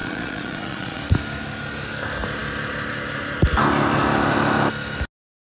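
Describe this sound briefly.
Honda EU2000i inverter generator running steadily.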